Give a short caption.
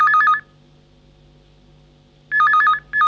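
Telephone ringing with a double ring that warbles rapidly between two pitches.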